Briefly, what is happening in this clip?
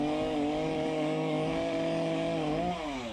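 Chainsaw running at full throttle, cutting into a charred wooden shed post.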